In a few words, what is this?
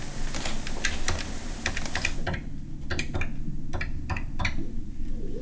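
telephone keypad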